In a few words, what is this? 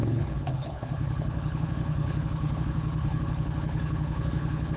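UTV engine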